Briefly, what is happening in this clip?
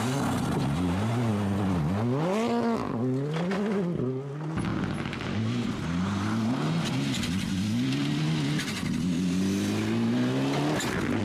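Several rally cars driven flat out one after another, with engines revving hard and the pitch climbing and dropping sharply through gear changes and lifts off the throttle. Tyre noise on gravel and tarmac runs underneath.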